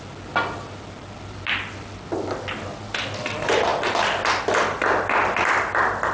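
A few people clapping in a small room: scattered single claps at first, then a short patter of applause that dies away near the end.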